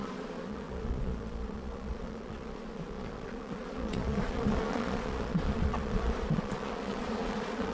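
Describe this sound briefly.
Honeybees from an opened hive humming steadily, a dense buzz of many wings, over a low, uneven rumble. A few sharp knocks break in.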